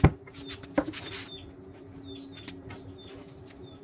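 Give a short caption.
Handling of PVC pipe and fittings during solvent-cement gluing.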